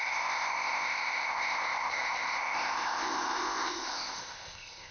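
Dremel rotary tool with a small sanding attachment running at high speed as it sands down the plastic of a car air-vent grille, with a steady high whine. About three seconds in it is switched off, and its pitch falls as it winds down to a stop.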